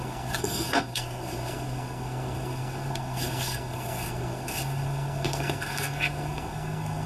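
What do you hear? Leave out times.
Paper and a clear plastic sheet being handled on a cutting mat: faint rustling and shuffling.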